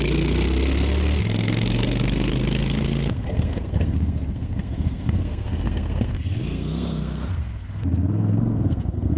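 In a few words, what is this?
motorcycle engine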